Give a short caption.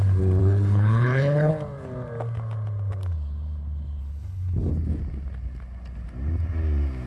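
Toyota GR Corolla's turbocharged three-cylinder engine revving, its pitch rising and falling over and over as the car is driven.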